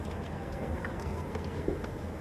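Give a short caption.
Steady low hum of a boat's outboard engine idling, with a few light knocks.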